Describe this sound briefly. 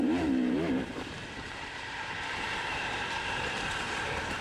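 Enduro motorcycle engine being ridden off-road, revving up in repeated surges and dropping back between them.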